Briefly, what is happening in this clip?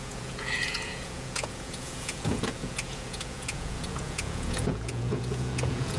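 Car driving, heard from inside the cabin.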